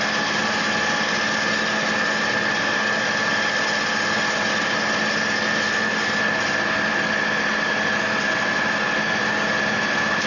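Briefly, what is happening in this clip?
John Deere 8100 tractor's six-cylinder diesel and a John Deere 946 MoCo discbine running steadily together while mowing hay under load, with a constant high whine and a steady low hum over the machine noise.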